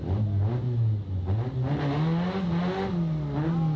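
Car engine revving while staged at a drag-strip start line before the launch. It holds a steady rev for about a second and a half, rises to a higher held rev, then eases back near the end.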